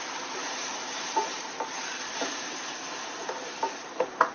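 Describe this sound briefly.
Hot ghee with fried vermicelli and dry fruits sizzling hard as a ladle of boiling milk hits it; the sizzle slowly dies down.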